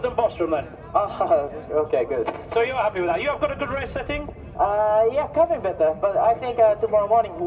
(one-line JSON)
{"title": "Silverstone Circuit, Towcester, UK - world superbikes 2005 ... super pole ...", "date": "2005-05-05 16:00:00", "description": "world superbikes 2005 ... superpole ... one point stereo mic to sony minidisk ... plus commentary ...", "latitude": "52.07", "longitude": "-1.02", "altitude": "152", "timezone": "Europe/London"}